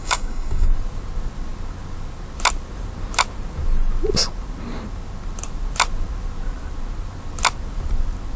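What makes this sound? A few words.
computer mouse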